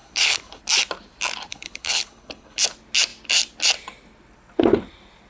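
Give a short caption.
Hand ratchet turning a 7/8-inch six-point socket to back out the governor housing plug on a Bosch P7100 injection pump.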